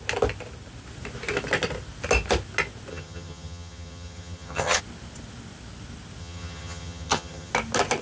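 Plastic toy food pieces and toy plates clicking and tapping as they are picked up and set down: a cluster of taps about two seconds in, a single knock near five seconds, and a quick run of clicks near the end.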